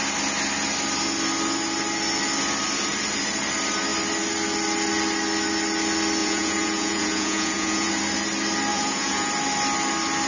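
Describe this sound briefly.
A 14-inch double-stage blower-type pulverizer running steadily: an even, loud machine hum with several steady tones and a constant high hiss from the high-speed grinding rotor and blower fan.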